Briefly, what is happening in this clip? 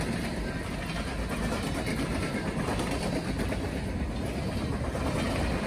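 Freight train passing close by: loaded tank cars and covered hoppers rolling on the rails in a steady rumble and rattle of wheels and couplings, swelling a few times as cars go by.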